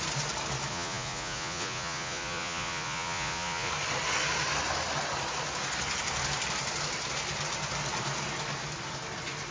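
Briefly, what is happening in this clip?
LEGO electric toy trains, among them a 12-volt steam engine with tender, running on plastic track: a steady whirring of small train motors with rapid clicking of the wheels. The sound swells and fades as the trains pass close by.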